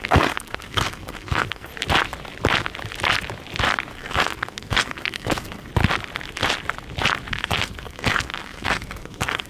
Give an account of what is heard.
Sound effects > Human sounds and actions
A recording of me walking outside on a gravel path in a pair of walking boots.
foley, footsteps, outdoor, recordings, walking